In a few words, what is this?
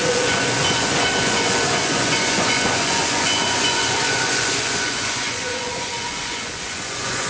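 train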